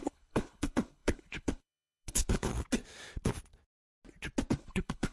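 A recorded percussion part played back: sharp, dry hits in three quick, irregular clusters separated by short pauses.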